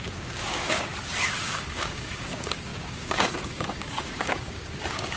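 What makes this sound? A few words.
banana leaves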